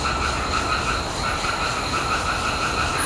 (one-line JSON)
{"title": "富陽自然生態公園, Da'an District, Taipei City - In the woods", "date": "2015-07-05 19:07:00", "description": "In the woods, Bird calls, Frog sound\nZoom H2n MS+XY", "latitude": "25.02", "longitude": "121.56", "altitude": "33", "timezone": "Asia/Taipei"}